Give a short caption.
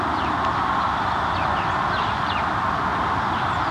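Birds giving many short, high chirps scattered through, over a steady, even rush of outdoor background noise.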